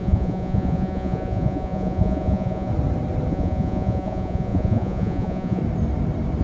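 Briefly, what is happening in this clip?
Steady mechanical hum of a Kawasaki Heavy Industries C151 MRT train car standing at a platform with its doors open.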